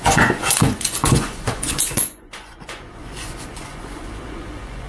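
Metal-and-plastic 90-degree corner clamp being unlocked and pulled off plywood boards: a quick series of sharp clicks and knocks of the clamp's lever, jaws and the wood over about three seconds, then it goes quiet.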